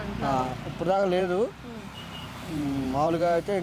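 A man speaking, with a pause in the middle, over a low steady hum of road traffic.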